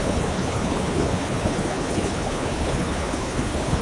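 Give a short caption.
River rapids rushing steadily over rocks, an even noise of running water with no breaks.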